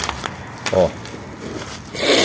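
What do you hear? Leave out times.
Handling noise: a few light clicks.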